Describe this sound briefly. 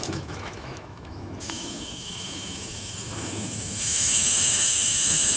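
Water from a garden hose running into a riveted vertical steam boiler through a fitting on its top, a steady hissing rush that breaks off briefly a few times. The boiler is being filled to the top with water ahead of a hydraulic pressure test.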